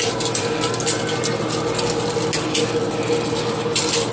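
Spice shaker shaken over raw pork chops in a foil pan, the seasoning falling in a run of light, irregular ticks and patters. A faint steady hum lies underneath.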